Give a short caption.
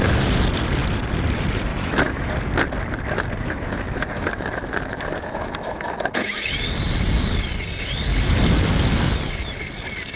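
RC tow plane rolling over grass, heard from its onboard camera.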